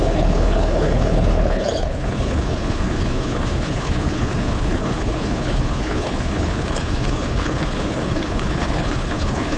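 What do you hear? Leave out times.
Car driving along a road, heard from a camera mounted on the outside of the vehicle: steady road and wind noise.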